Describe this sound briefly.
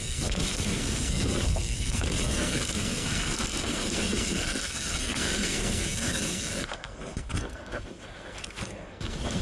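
Trek Remedy full-suspension mountain bike ridden fast down a dirt trail, heard from a helmet chin-mounted camera: constant wind rush and tyre noise, with frequent sharp knocks and rattles from the bike over bumps and roots.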